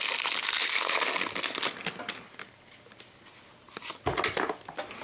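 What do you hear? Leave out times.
Foil Yu-Gi-Oh booster-pack wrappers crinkling and being torn open by hand, in three long bursts of rustling with softer crinkles between.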